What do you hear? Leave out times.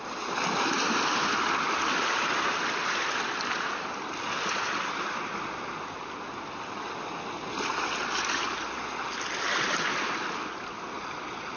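Sea waves washing onto a shore.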